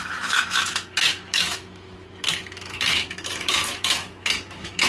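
Two marbles rolling and clattering down a plastic marble-run track, heard as an irregular run of clicks and rattles.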